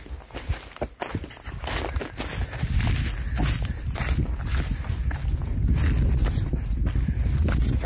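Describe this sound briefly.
Footsteps crunching irregularly through dry fallen leaves on a rocky forest trail, over a low rumble on the microphone.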